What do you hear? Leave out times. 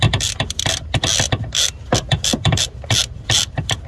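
Hand ratchet clicking in rapid runs as it is worked back and forth, driving a spark plug back into the cylinder head through a swivel spark plug socket, short of seating on its crush washer.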